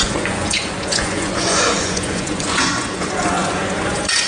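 Eating sounds at a meal of rice and curry: rice and curry squished and mixed by hand and chewed, with a few sharp clicks of a plastic rice spoon against a steel serving bowl as rice is scooped out.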